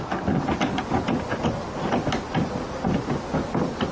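A loosened gunwale clamp being slid along a canoe's gunwale, making irregular clicks and knocks, about three a second.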